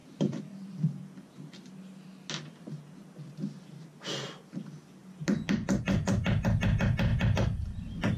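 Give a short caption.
Bolts and small metal hardware being taken off the hard-top mounting plates: scattered clicks and clinks of metal parts.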